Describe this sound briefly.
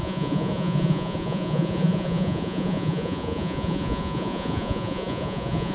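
Inside the SkyLine people-mover train running along its track.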